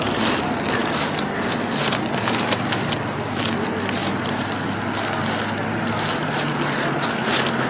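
Footsteps crunching through dry leaves, twigs and litter: a quick, irregular run of crackles over a steady low hum.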